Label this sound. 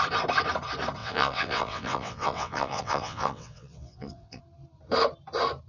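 file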